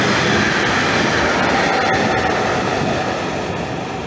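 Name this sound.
freight train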